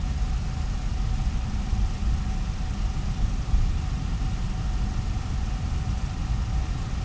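Steady low rumble with an even hiss and a faint steady whine above it: background noise on a night trail camera's recording, with no distinct event.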